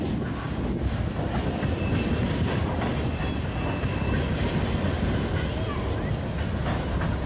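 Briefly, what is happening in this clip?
Freight train of autorack cars rolling past at close range: a steady rumble of steel wheels on the rails.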